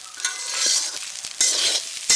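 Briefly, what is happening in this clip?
Spatula scraping and stirring a fish roe and potato fry in a metal pan, with oil sizzling steadily underneath. It comes as about six sharp scrapes.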